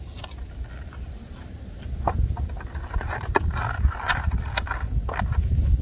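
Fork tapping and scraping in a styrofoam takeout container while the container is handled: a string of sharp clicks and scrapes that gets busier and louder about one and a half seconds in. Under it runs the low rumble of wind on the microphone.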